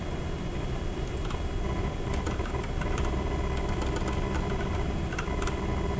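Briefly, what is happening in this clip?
Typing on a computer keyboard.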